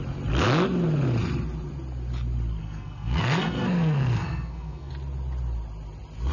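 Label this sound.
car exhaust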